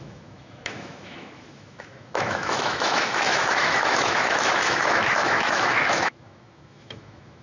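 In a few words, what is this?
snooker balls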